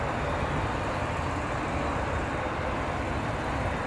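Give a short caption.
Steady, even rumble of a Boeing 777-300ER's GE90 jet engines and airflow as the airliner touches down and rolls out along the runway.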